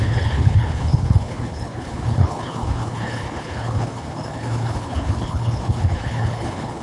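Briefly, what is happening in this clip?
Footsteps pushing through brambles and dry undergrowth.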